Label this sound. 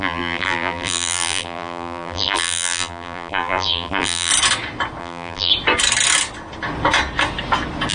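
ratchet wrench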